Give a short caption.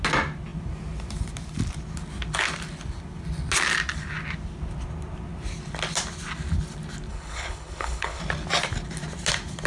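A diamond-painting tool-kit pouch being handled and opened, crinkling and rustling, with small plastic tools clicking as they are set down on a wooden desktop.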